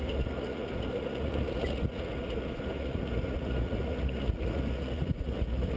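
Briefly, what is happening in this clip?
EZ-GO RXV golf cart driving.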